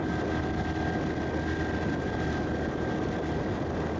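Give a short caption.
A motorboat's engine running steadily at speed, over rushing water and wind buffeting the microphone.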